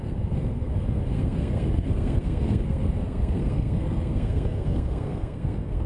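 Steady low wind rumble buffeting the microphone of a camera on a moving bicycle, with no distinct events.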